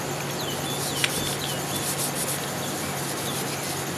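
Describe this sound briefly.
Tissue rubbing and wiping over the metal motor housing and front shaft of a desk fan, cleaning them with gasoline: a steady, soft scrubbing with a faint steady hum underneath.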